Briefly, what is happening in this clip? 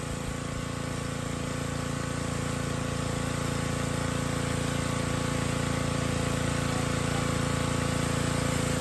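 Gas pressure washer's engine running steadily, with the hiss of the high-pressure spray hitting the mower.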